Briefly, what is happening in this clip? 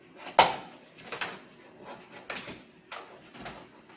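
Cardboard TV box being opened and its packing handled by hand: irregular scrapes and rustles with sharp knocks.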